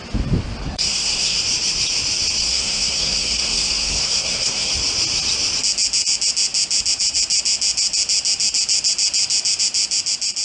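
Cicadas singing: a steady high buzz that, about halfway through, becomes louder and evenly pulsed at roughly ten pulses a second.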